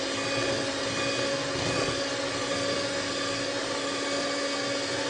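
Electric mixer running steadily at one speed with a constant motor hum, beating eggs and sugar until the mixture is thick and creamy enough to leave a trail.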